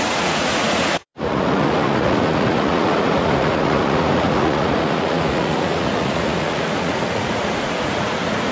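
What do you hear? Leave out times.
Rocky river rushing over boulders and shallow rapids: a steady wash of water noise.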